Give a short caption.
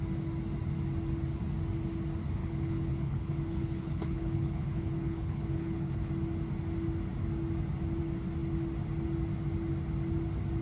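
Cabin noise inside an Airbus A319-100 taxiing on idle engines: a steady hum at one pitch over a low rumble.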